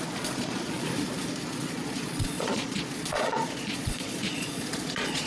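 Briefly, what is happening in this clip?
Egg and bell pepper rings sizzling steadily in a non-stick frying pan.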